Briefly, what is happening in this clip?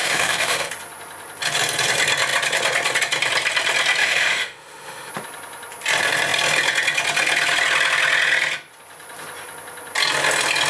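Turning gouge cutting a spinning green apple-wood half-log on a wood lathe during a roughing cut.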